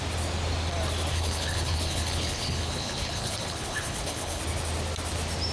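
Outdoor ambience with no speech: a steady low hum and faint insect buzzing. A single sharp click comes near the end, and a bird starts chirping just as it ends.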